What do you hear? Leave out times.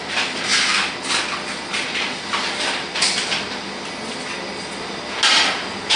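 Metal pressure roller and its ball bearing being handled and fitted by hand onto the roller arm of a SEAMTEK 36 welder: short scrapes, slides and light clinks of metal parts.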